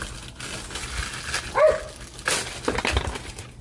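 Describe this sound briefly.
Plastic packaging crinkling and rustling as a gym ball and its hand pump are handled.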